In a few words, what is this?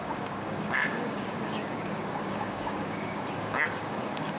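duck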